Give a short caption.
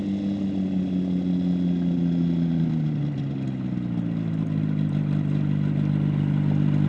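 Motorized hang glider (ultralight trike) engine running and coming closer, growing louder.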